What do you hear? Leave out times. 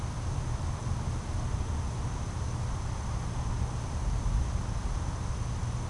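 Insects trilling in one steady high tone over a constant low rumble; nothing starts or stops.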